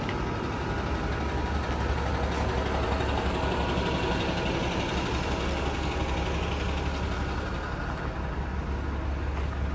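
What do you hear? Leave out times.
A heavy vehicle's steady low rumble.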